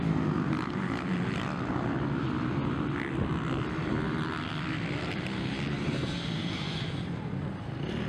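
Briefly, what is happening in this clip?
Several motocross dirt bikes racing, their engines revving hard and falling back again and again as the riders accelerate, shift and brake through the corners and jumps.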